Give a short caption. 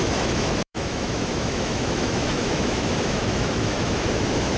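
Shallow rocky trout stream rushing over riffles, a steady roar of white water.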